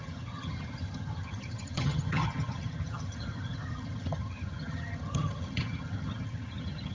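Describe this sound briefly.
A soccer ball being kicked in a shot-stopping drill.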